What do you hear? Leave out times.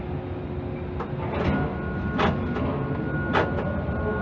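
Ship-to-shore quay crane heard from its operator's cab.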